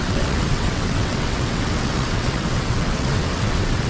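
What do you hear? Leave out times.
A small waterfall pouring into a rocky plunge pool, making a steady, even rush of water that does not change.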